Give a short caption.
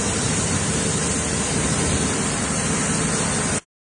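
Shelled corn pouring from an overhead bin load-out spout onto the pile in an aluminium grain trailer: a steady rushing hiss over a low steady hum.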